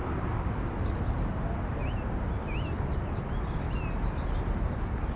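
Wind rumbling steadily on the microphone, with birds singing over it: a fast high trill about half a second in and short chirps every second or so.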